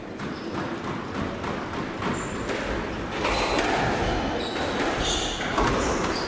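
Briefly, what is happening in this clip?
Squash rally: the ball struck by rackets and smacking off the court walls, a string of sharp, irregularly spaced knocks echoing in the enclosed court.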